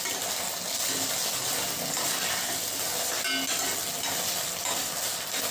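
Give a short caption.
Chopped onions, whole spices and ginger-garlic paste sizzling in hot oil in a steel pressure cooker while being stirred with a steel spoon, which scrapes and knocks against the pot a few times.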